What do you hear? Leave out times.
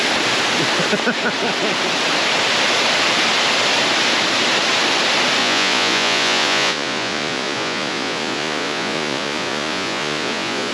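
Waterfall rushing steadily.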